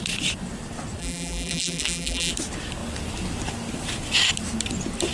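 Seven-week-old Yorkiepoo puppies scrabbling close by on wooden deck boards: light ticking and scratching of small claws and soft scuffling, with a sharp click about two seconds in and a short rustle near the end.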